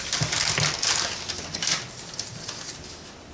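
Clear plastic bag crinkling and rustling as hands rummage in it and pull out a roll of film; the rustling dies away after about two seconds.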